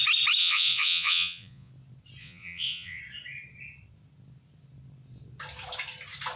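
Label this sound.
bulbul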